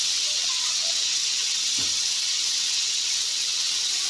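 Aluminium pressure cooker hissing steadily as steam escapes past the weight valve on its lid: the cooker is under pressure.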